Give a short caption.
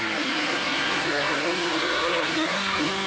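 Supercharged engine of a modified 4x4 pulling truck at full throttle, dragging the weight sled.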